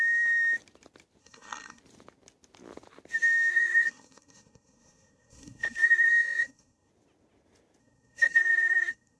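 Four high, steady whistles on one unchanging pitch, each a little under a second long, about two and a half seconds apart, with faint rustling between them.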